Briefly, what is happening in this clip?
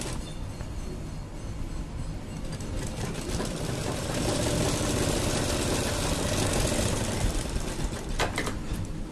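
Usha sewing machine running steadily, its needle stitching a seam through cotton fabric.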